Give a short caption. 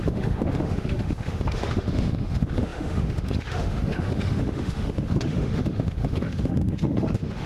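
Wind noise on the microphone, a dense low rumble throughout, with small splashes of choppy water against a kayak's hull.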